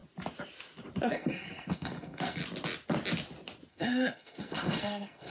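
Irregular clicks, taps and rustles of craft supplies being handled and put away on a tabletop.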